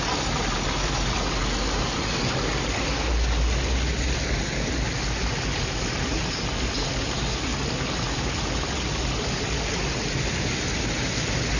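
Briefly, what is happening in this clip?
Water splashing and trickling in the Barcaccia fountain, a steady even wash of sound.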